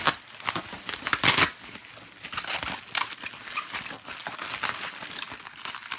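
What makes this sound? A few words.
bubble wrap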